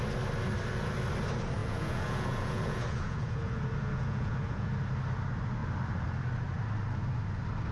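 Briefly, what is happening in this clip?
Car engine running hard at speed, heard from inside the cabin as a loud, steady, deep rumble.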